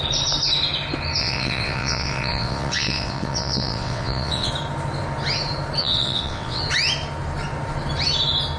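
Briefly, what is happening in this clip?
Gibboso (Spanish Gibbous) posture canary calling in a cage.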